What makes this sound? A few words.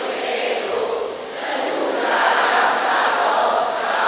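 group chanting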